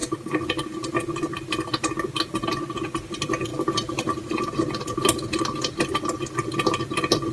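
Thick tomato-and-pepper sauce (lutenitsa) bubbling in a pot covered with a glass lid, with many irregular small pops and clicks over a steady hum.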